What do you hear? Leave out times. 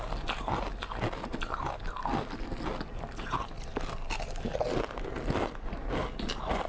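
Ice chips coated in powdered milk being bitten and crunched between the teeth, close to a clip-on microphone: a continuous run of crisp cracks and crunches over a steady low hum.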